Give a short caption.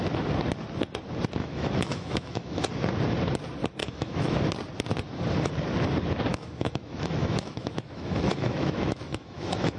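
Fireworks display.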